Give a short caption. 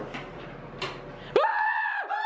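Rustling handling noise.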